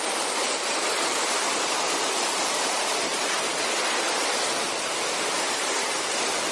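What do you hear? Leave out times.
Small surf waves breaking and washing up a sandy beach.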